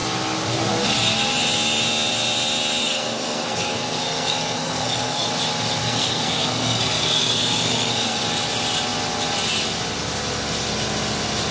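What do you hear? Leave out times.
Homemade CNC milling machine cutting a metal plate with a small end mill under flood coolant.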